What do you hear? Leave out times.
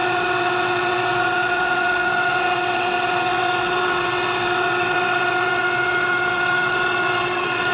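High-speed internal grinding attachment of a Landis 1R universal cylindrical grinder, its spindle running at speed with a steady whine.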